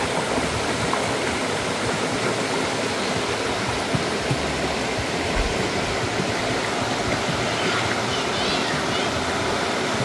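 Shallow rocky creek flowing over and around stones: a steady, even rush of running water.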